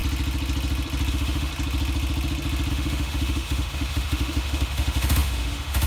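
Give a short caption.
BSA Gold Star DB32's 350 cc single-cylinder pushrod engine running just after its first start in years.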